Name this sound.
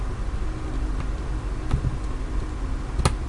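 cable connector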